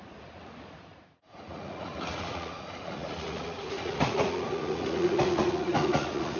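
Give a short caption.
Electric commuter train moving along a station platform, wheels clicking over rail joints while a motor tone falls slowly in pitch as it slows.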